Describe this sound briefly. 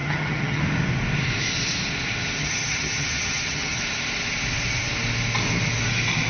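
130-ton hydraulic scrap metal baler running: the motor and hydraulic pump give a steady hum and whine while the rams press light scrap in the chamber, with a few sharp clicks.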